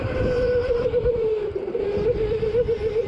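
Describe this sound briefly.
Go-kart motor running at speed, heard from the driver's seat.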